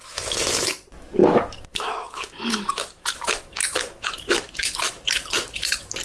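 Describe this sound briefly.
Close-miked eating of noodle soup with kimchi: wet, crunchy chewing of crisp cabbage kimchi, broken by several short slurps of noodles.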